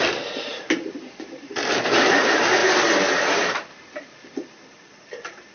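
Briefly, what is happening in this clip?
Tri-ang model railway locomotive motor whirring and wheels running on the track in four short runs.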